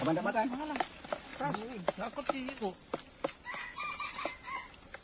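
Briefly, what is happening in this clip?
Steady high-pitched drone of forest insects.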